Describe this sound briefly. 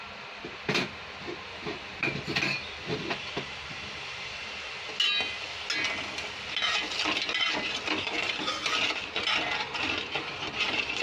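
A steel spoon stirring sugar syrup in a metal pot, scraping and clinking against the sides and bottom over a steady hiss.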